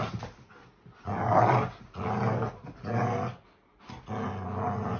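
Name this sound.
dog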